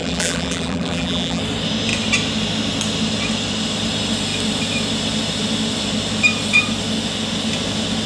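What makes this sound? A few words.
welding arc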